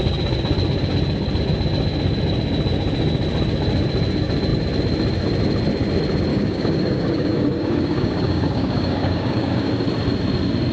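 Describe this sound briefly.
Class 20 diesel locomotive, with its English Electric eight-cylinder diesel engine, working as it pulls its train away and approaches.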